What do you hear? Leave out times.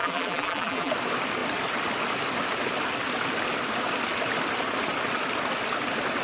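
Woodland stream flowing: a steady, even rush of running water.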